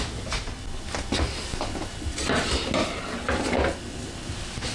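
Glass jars of vegetables handled and set into a plastic refrigerator door shelf: light knocks and clinks, the sharpest three about two and a half, three and nearly four seconds in.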